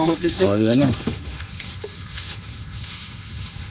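A voice briefly in the first second, then faint rustling and small clicks of hands working a hook and monofilament fishing line through a small tuna used as bait.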